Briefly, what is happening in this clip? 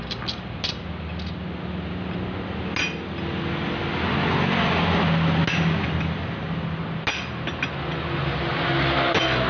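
A long steel bar rammed down through the hollow shaft of a Honda Vario 125's CVT driven pulley, knocking out its inner bearing.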